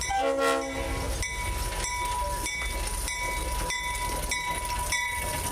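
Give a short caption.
Small diesel switcher locomotive USS #45 running as it brings a passenger coach in, sounding its horn in short blasts.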